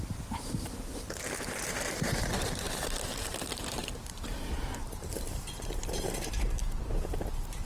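Dry birch wood chips rustling and crinkling as they are handled and dropped into small stainless-steel twig stoves, with scattered light ticks and taps.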